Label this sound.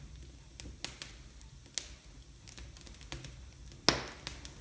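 fire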